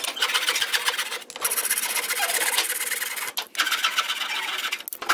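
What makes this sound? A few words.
woodworking tools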